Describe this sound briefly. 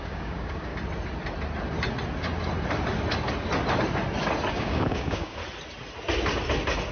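R160 New York City subway trains running through an elevated station.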